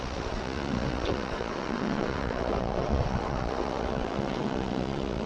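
Wind buffeting the microphone as a gusty low rumble, with road traffic going by.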